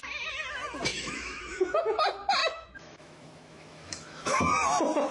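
People laughing in short bursts, about two seconds in and again near the end.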